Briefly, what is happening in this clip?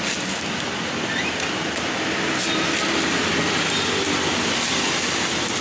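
A cleaver chopping and shaving the husk off a young green coconut in repeated sharp chops, over a steady rumble of road traffic.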